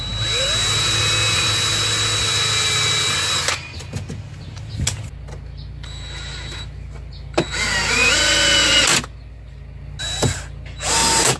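DeWalt 18V cordless drill-driver driving screws into a stainless-steel strip in three runs. The first is long and steady after spinning up. The second climbs in pitch and ends in a sharp click, and the third is short and also ends in a click.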